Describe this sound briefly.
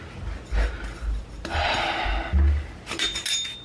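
Steel brake disc twisted back and forth on a pit bike's aluminium wheel hub, scraping and clinking, to shave off raised paint and aluminium high spots so the disc sits flat.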